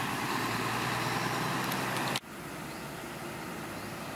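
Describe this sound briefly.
Hino flatbed truck's diesel engine passing close by and fading away.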